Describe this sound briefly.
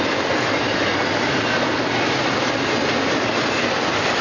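Double-stack intermodal freight train's loaded well cars rolling past, with a loud, steady rumble and clatter of steel wheels on the rails that never lets up.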